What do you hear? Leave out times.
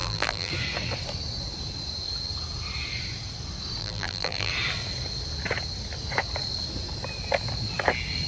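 Woodland insects singing in one steady high-pitched drone.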